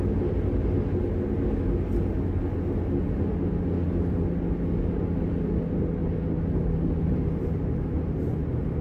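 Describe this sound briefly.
Steady road and engine rumble of a car driving along a highway, heard from inside the cabin.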